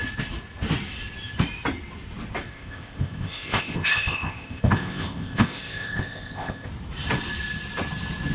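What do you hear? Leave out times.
Passenger train wheels running over rail joints and points, giving irregular clacks, with a high-pitched wheel squeal on the curve that comes and goes.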